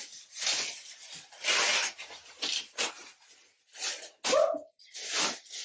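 Plastic packaging rustling in a series of short bursts as a garment in a clear plastic bag is pulled out and handled. The loudest burst comes about one and a half seconds in.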